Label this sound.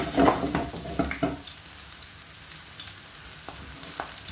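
frying food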